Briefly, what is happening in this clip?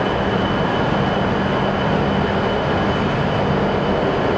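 Train running, with continuous steady rail and running noise.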